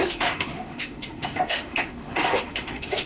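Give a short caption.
Noodles being slurped in repeated irregular bursts, with chopsticks clicking against bowls as two people eat.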